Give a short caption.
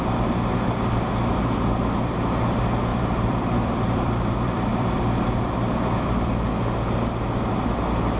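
Cessna 172SP's four-cylinder Lycoming engine and propeller droning steadily, heard inside the cockpit, a constant low hum under an even rush of noise.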